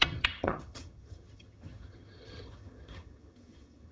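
Cue tip striking the cue ball below centre for a stun-screw shot, followed a fraction of a second later by the sharp click of the cue ball hitting the object ball. A further knock comes near one second, and a few fainter knocks of balls against the cushions follow.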